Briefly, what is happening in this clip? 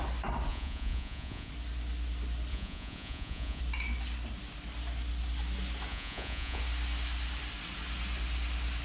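Squid stir-fry sizzling in a frying pan as it is stirred with chopsticks, with a steady hiss.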